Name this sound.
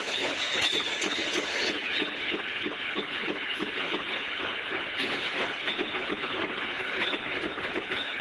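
punch press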